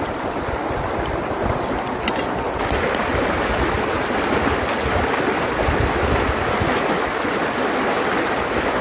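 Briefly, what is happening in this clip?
Shallow river rushing over rocks, a steady wash of water, with wind gusting on the microphone.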